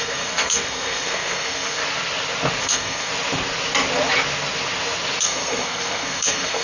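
Cooking utensils clinking and tapping against a pot, about seven sharp irregular knocks, over a steady faint hiss.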